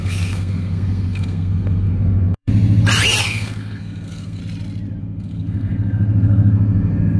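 Radio-controlled truck on an electric 4S drive running on asphalt: a loud burst of wheelspin and grit spray at the start, a loud rush as it passes close about two and a half seconds in, then the motor's faint whine rising and falling as it drives off. The sound briefly drops out just before the pass.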